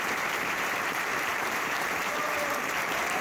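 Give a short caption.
Large concert audience applauding steadily, a dense unbroken clapping, as an orchestral piece ends.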